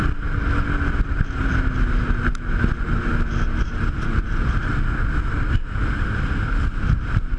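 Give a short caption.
Jet ski engine running under way, its pitch wavering up and down with the throttle, with wind rumbling on the microphone.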